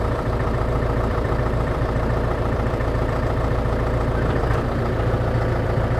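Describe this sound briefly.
New Holland tractor's diesel engine idling steadily, freshly started after a repair.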